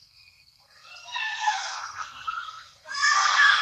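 A macaque giving two hoarse, breathy calls, each about a second long, the second louder.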